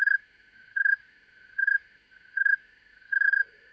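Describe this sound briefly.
Snowy tree cricket stridulating, rubbing its raised forewings together.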